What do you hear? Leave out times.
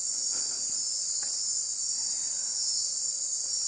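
A chorus of night insects, crickets or katydids, making a dense, steady, high-pitched chirring.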